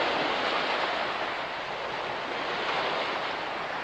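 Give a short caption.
Small wind-driven waves lapping at the shore of a shallow salt lake.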